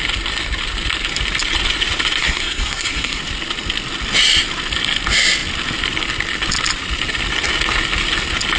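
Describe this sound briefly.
Mountain bike rolling fast downhill on a gravel track: steady tyre noise and wind over the microphone.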